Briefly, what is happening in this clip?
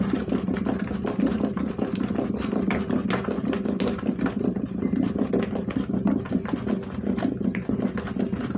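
Wooden stick stirring a thickening liquid-soap mixture (caustic soda and Nitrosol solution) fast in a plastic bowl: a continuous rapid churning.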